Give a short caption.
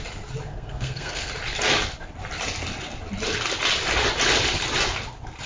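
Loose craft glitter being handled: an uneven, rustling hiss that swells and fades.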